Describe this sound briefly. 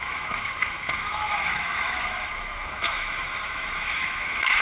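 Ice hockey skates scraping and carving across the ice, with a few sharp clacks of sticks and puck.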